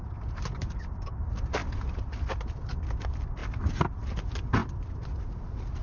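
Footsteps and rustling in dry leaf litter and garden debris, with scattered clicks and light knocks as things are picked up and moved.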